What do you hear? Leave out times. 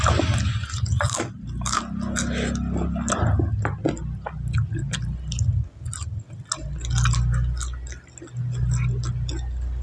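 Close-miked chewing of a mouthful of spicy instant noodles, with many wet mouth clicks and smacks.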